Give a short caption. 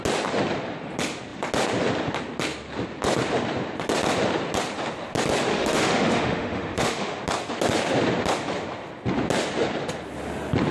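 Many fireworks going off together.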